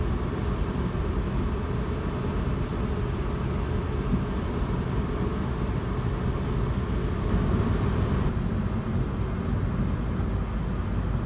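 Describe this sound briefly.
Steady road and engine noise inside a moving car's cabin at highway speed.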